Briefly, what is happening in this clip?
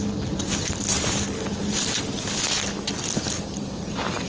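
Footsteps through long grass and onto a gritty concrete slab, an irregular scatter of scuffs and clicks.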